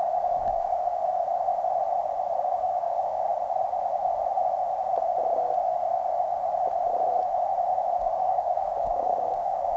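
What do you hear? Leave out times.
Steady, even hiss of creek water heard underwater through a waterproof camera housing, with a few faint soft knocks now and then.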